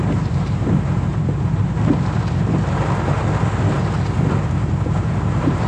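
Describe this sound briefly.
Rain pattering on a pickup truck's roof and windshield, heard from inside the cab as a steady hiss over a low steady hum, with a few sharp ticks from single drops.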